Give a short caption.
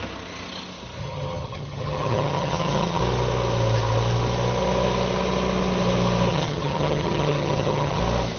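Diesel engine of a JCB 3DX backhoe loader running as the machine moves about.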